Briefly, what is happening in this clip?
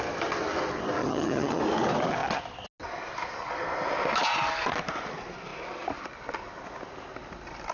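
Skateboard wheels rolling on concrete and asphalt, with sharp clacks of boards popping and landing, across several short clips.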